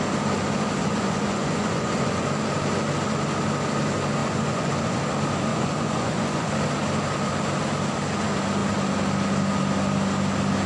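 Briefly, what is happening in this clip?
Ship's diesel engines running steadily in an engine room.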